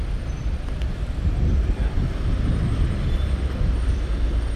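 Riding noise of a bicycle on a wet road in the rain: a steady, loud low rumble with a hiss above it.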